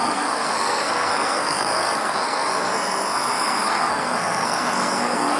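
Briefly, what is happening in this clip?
Steady chorus of calling animals.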